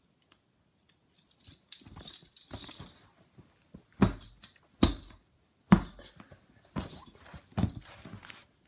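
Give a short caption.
Handcuffs being handled and clicked shut around a plush toy snake: scattered metallic clicks and ratcheting, with soft fabric rustling of the plush against the couch.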